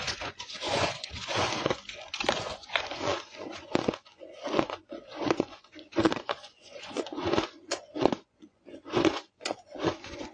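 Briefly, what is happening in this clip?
Matcha-powdered ice being bitten and chewed close to the mouth: a dense, irregular run of sharp crunches.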